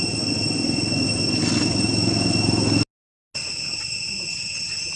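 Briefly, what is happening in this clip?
Steady, high-pitched insect drone.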